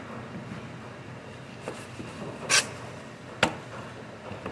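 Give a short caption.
A large knife slicing through a beef strip loin and striking a plastic cutting board: about five sharp knocks spread out, with soft rubbing and cutting sounds between them, over a steady low hum.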